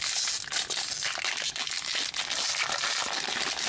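Foil Disney Lorcana booster pack crinkling and tearing as it is ripped open by hand: a dense, continuous run of crackles.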